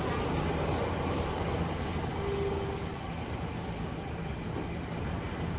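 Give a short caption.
Running noise inside a Nagoya Municipal Subway 6000 series car, set 6120H with original Toshiba GTO-VVVF equipment: a steady rumble of wheels and running gear through the tunnel.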